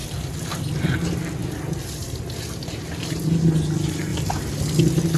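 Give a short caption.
Water from a garden hose spraying and splashing onto a water buffalo's hide as it is washed, a steady hiss with dribbling water.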